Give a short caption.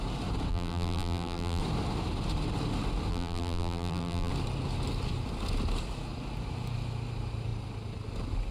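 Road traffic. A vehicle engine runs loudly.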